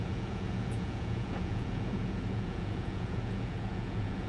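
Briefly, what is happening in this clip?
Steady low rumble of a vehicle's engine and road noise, heard from inside the cabin.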